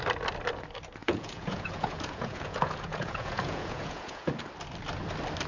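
Wheeled suitcases rolling and clattering over paving, with scattered clicks and knocks over a steady rumble.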